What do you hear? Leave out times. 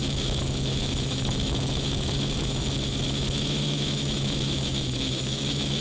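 DJI F450 quadcopter's brushless motors and propellers buzzing loudly in flight, picked up by a camera bolted to the frame. The buzz shifts in pitch a few times as the throttle changes, with a steady high whine above it.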